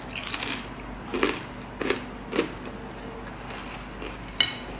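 Close-miked chewing of a mouthful of stuffed focaccia: a few soft, irregular chewing and biting noises, with a sharp click near the end.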